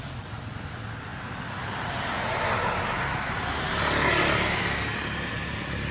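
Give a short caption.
Road vehicles passing one after another, each swelling up and fading away.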